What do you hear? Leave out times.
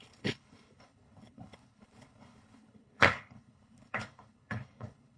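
Hands rubbing and turning raw pork slices on a plate.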